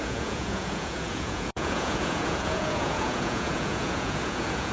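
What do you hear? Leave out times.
Hailstorm runoff: a steady, loud rush of water and hail pouring down dugout stairs and onto a flooded concrete floor.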